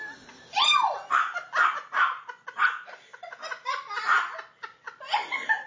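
People laughing in a run of short bursts.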